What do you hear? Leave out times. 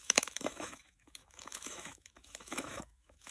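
Soft, fluffy DIY clay slime (clear slime mixed with clay) being squeezed and stretched by hand.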